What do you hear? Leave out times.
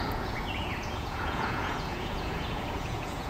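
Woodland ambience: a steady background hiss with scattered distant bird calls and chirps throughout.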